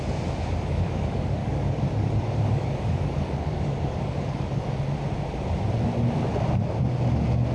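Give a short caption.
Jet boat engine running with rushing water and wind buffeting the microphone, a steady low hum under a broad wash of noise.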